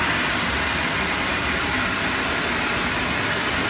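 Steam locomotive Ernest S. Marsh venting steam: a loud, steady hiss that starts suddenly and holds without a break.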